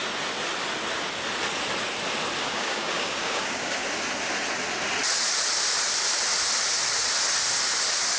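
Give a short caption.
Rain-swollen waterfalls roaring: a loud, steady rush of falling water.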